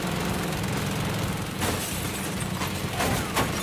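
GAU-19 three-barrel .50-calibre Gatling gun firing a sustained burst at about 1,300 rounds a minute, a continuous rapid buzz, with sharp cracks about one and a half seconds in and again near the end.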